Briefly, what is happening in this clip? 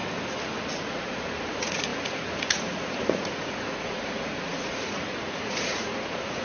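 Satin ribbon being handled and cut into strips with scissors: soft rustling of the ribbon and a few short, sharp snips.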